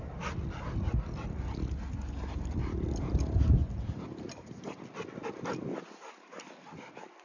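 Dogs at play over a Jolly Ball, panting, with a low rumbling noise that peaks about three and a half seconds in and then drops away; the second half is quieter, with a few light clicks.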